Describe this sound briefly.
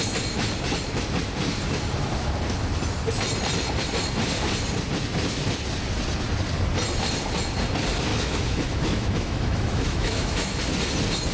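Freight cars of a Union Pacific manifest train rolling past steadily, their steel wheels clattering over the rail joints and the diamond crossing with the BNSF line.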